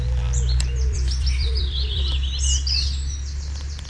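Small birds chirping and singing, with a busier run of high chirps a little past the middle, over a low steady rumble.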